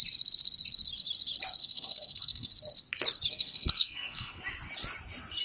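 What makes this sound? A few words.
insect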